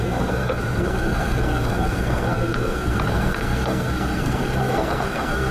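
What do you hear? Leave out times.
Land Rover Defender Td5 five-cylinder turbodiesel running at a steady engine note as it drives along a rough dirt track, with scattered small knocks and rattles from the bumps.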